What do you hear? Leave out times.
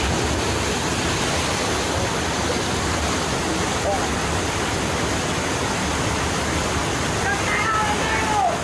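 Steady rushing of falling water from a waterfall into a river pool.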